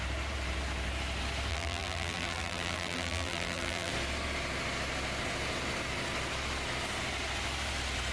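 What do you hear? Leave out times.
Husqvarna 901 Norden's 889 cc parallel-twin engine idling steadily.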